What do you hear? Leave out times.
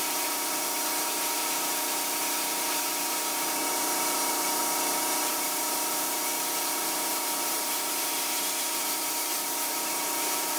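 Blast cabinet gun blasting abrasive against a rusty painted sheet-steel part: a steady, even hiss as the rust and paint are stripped to bare metal, over a few constant mechanical tones.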